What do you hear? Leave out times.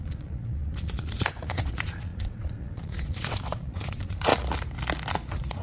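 A wax-paper baseball card pack wrapper being torn open and crinkled.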